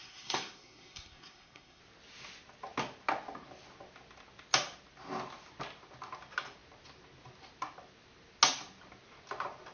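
Cable ties holding the wiring being snipped, with scattered sharp clicks and snaps among light handling of wires and plastic housing; the loudest snap comes about eight and a half seconds in.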